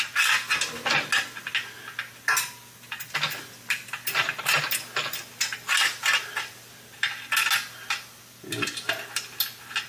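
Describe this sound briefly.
Irregular metallic clicks and clinks of steel weight-bench tubing, brackets and bolts being worked by hand to bring a bracket into line with its bolt holes, with a few louder knocks.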